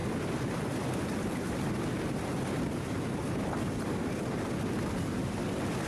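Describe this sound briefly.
Steady rush of wind buffeting the microphone and water streaming past a small boat under way, with a low steady hum from its motor underneath.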